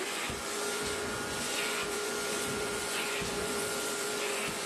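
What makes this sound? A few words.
vacuum cleaner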